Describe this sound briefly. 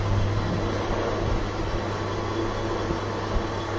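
Manual metal lathe running, its motor and spindle giving a steady hum while the tool cuts the turning workpiece.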